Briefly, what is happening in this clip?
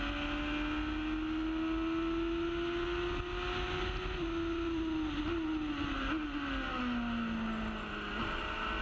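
Honda Hornet motorcycle engine in a Formula Predator's single-seater, heard onboard at racing speed over wind noise.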